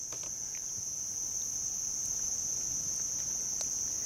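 Insects singing a steady, high-pitched drone, with a few faint drips and small splashes of water as a small tarpon is held in the shallows and released.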